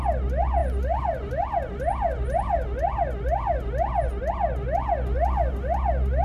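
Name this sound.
siren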